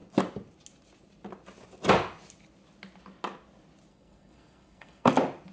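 A series of sharp plastic clicks and knocks, about six, the loudest a little before the middle, from push-pin rivets being pulled out of the plastic fender and hood panels of a Polaris RZR Pro XP.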